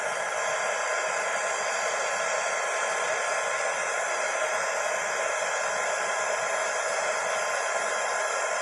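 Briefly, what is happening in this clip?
Craft heat tool (embossing heat gun) running steadily: a constant rush of hot air with a steady motor whine. It is heat-setting a puffy texture medium on a chipboard piece.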